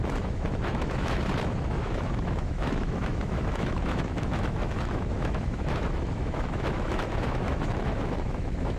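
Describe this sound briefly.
Strong thunderstorm wind gusting with heavy rain, the wind buffeting the microphone into a loud, steady low rumble.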